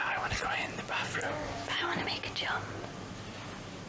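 A man whispering close to the microphone for about the first three seconds, then a quieter stretch.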